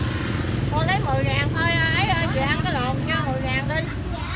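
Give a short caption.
A woman talking in Vietnamese, over a steady low motor rumble.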